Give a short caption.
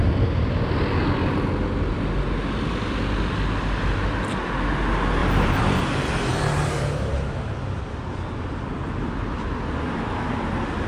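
Street traffic: cars passing one after another.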